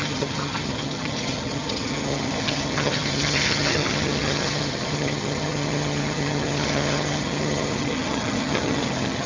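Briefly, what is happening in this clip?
Yanmar ViO55 mini excavator's diesel engine running steadily under hydraulic load as the ditching bucket digs wet sand and silt, its note shifting as the boom works. Water splashing and sloshing comes through a few times as the bucket scoops and lifts out of the pond.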